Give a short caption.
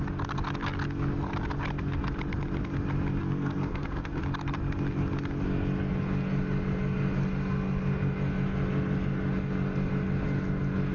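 Outboard motor of an inflatable boat running at a steady speed, with the hull slapping irregularly against small waves and water rushing past.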